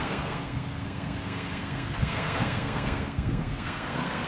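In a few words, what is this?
wind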